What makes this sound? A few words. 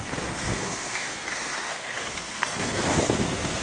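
skiing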